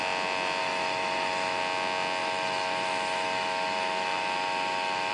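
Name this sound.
analyzer pump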